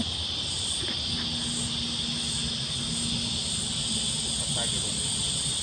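Insect chorus: a steady, high-pitched shrill that goes on without a break.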